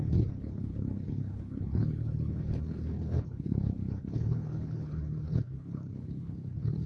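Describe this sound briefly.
A hummingbird's wings hum as it hovers at a nectar feeder. The low buzz swells and fades in stretches as the bird moves.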